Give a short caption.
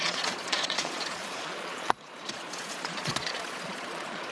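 Steady rush of a fast-flowing river at the shoreline.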